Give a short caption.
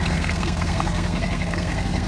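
Inboard engine of a wooden Riva motorboat running as the boat pulls away from the quay, a steady low engine note.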